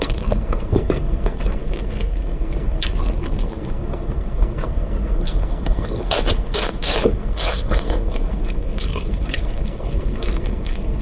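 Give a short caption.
Close-up chewing of boiled jumbo shrimp: wet mouth smacks and small clicks.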